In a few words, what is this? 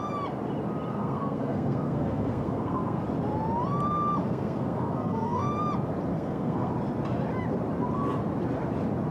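gull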